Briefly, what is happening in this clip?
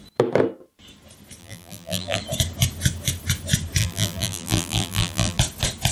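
Hand-held stainless-steel mesh sieve being shaken and tapped to sift flour into a glass bowl.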